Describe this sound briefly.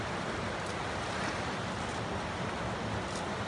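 A fast, turbulent river rushing over rapids: a steady, even wash of whitewater.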